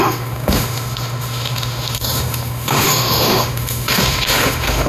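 BMX bike hopping onto and riding a concrete ledge: several sharp knocks of tyres and frame landing on concrete, the loudest about three seconds in. A steady low hum runs underneath.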